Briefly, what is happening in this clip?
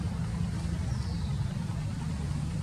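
Steady low engine rumble, like a vehicle idling, with no change in pitch or level.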